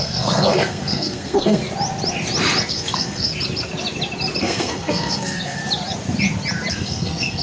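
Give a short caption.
Small birds chirping over and over.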